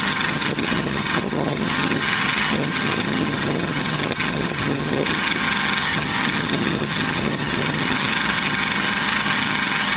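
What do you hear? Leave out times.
Small engine of a portable water pump running steadily at a constant pitch, with water from its hose splashing into a plastic bucket as it fills.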